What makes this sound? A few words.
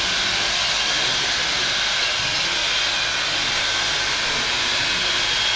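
power drill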